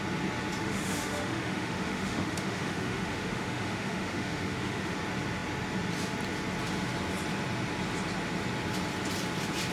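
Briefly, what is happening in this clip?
Steady mechanical hum and hiss with two constant high tones, unchanging in level, with a few faint clicks.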